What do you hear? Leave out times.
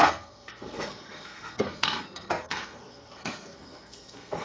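Irregular clinks, knocks and rattles of screws, bits and tools being handled.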